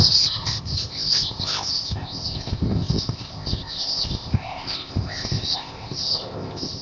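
Many small birds chirping continuously in the background, with irregular low thumps and five sharp clicks in the first two seconds.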